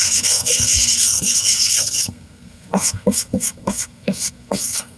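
Thick, sidewalk-style chalk scraping across a chalkboard while drawing: one continuous scratching stroke of about two seconds, then a run of about nine short, quick strokes as the area is shaded in.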